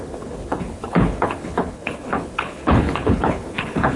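Table tennis ball in a rally: sharp clicks of the celluloid ball off the rackets and bouncing on the table, coming at about four a second.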